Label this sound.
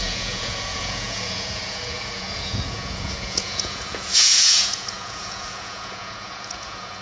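garbage truck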